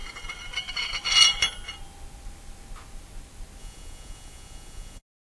I recorded my Sai to get a variety of metal impacts, tones, rings, clangs and scrapes.